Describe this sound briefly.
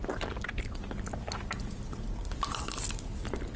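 Close-miked biting and chewing of a chocolate-coated ice cream bar on a stick, the hard chocolate shell cracking and crunching in many irregular sharp snaps.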